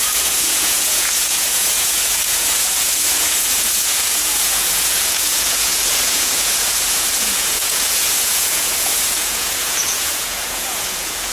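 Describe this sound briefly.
Steady outdoor ambience at a rural threshing floor: an even high hiss with a low rumble beneath, faint voices and a few small clicks.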